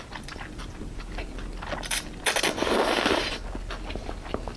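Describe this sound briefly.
Close-miked eating: steady chewing and crunching of fried food, broken by four loud slurps of cold noodles in broth spread through.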